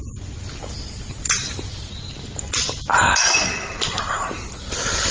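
Two sharp clicks of a metal spoon about a second apart, then a short breathy rush of a man breathing out and a softer click. A steady breathy hiss comes near the end as he swallows a spoonful of pungent raw garlic, onion and lime juice.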